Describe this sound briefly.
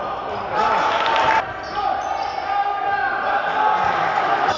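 Live game sound of a basketball game in a large hall: a ball dribbled on the hardwood court and voices of players and coaches calling out, cut abruptly several times as one play gives way to the next.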